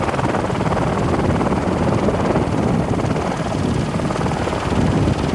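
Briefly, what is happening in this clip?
Helicopter running steadily, heard from aboard.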